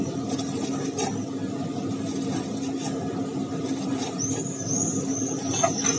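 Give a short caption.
Sausage being grated on a metal box grater: soft, irregular rasping strokes over a steady low hum.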